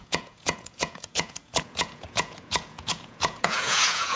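Chef's knife slicing fresh red chili peppers on a wooden cutting board, about three even chops a second, each a sharp knock of the blade on the board. Near the end the chopping stops and a short rushing, scraping noise follows.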